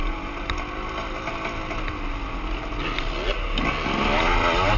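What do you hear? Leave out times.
Dirt bike engine on a trail ride, heard up close from the rider's own machine, its pitch rising and falling repeatedly as the throttle is worked, with a few short knocks along the way.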